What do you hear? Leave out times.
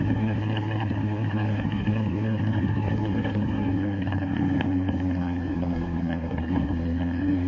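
Motorcycle engine running steadily under way, heard close up from the bike's own handlebar-mounted camera.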